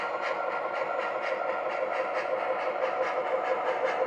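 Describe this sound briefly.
Model steam locomotive's sound system chuffing as the train pulls away, the beats quickening, with clicking of the wheels over the rail joints.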